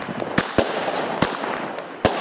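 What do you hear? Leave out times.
Fireworks going off in a dense, continuous barrage: rapid bangs from aerial shells and rockets over constant crackling, with no break.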